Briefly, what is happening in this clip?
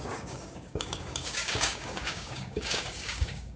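Marker pen writing on a whiteboard: faint, irregular scratching strokes as a word is written out.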